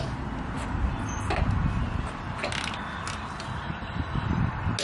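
ICON 1/2-inch flex-head torque wrench with its 90-tooth ratchet being worked on a wheel lug nut: a low ratcheting and handling noise with several sharp metal clicks at irregular intervals.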